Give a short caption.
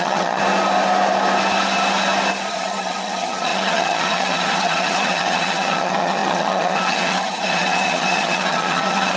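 A small electric motor running steadily with a whine over a broad hiss.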